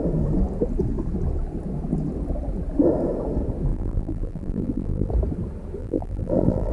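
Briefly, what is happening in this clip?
Muffled water noise from a camera held underwater while snorkeling.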